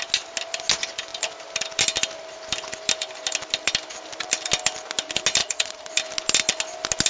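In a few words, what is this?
hand tools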